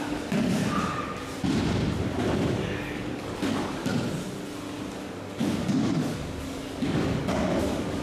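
Aikido partners being thrown and landing in breakfalls on the mats, a dull body thud or slap against the mat about once a second, some in quick pairs from different pairs around the hall.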